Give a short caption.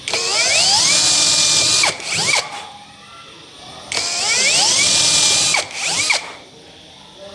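Cordless drill boring holes into the round wooden top of a lantern.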